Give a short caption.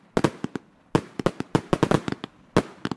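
Aerial fireworks bursting in the sky.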